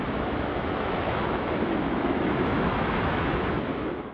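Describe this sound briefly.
Jet noise of Airbus A380 airliners on final approach and touchdown: the steady rush of their four turbofan engines.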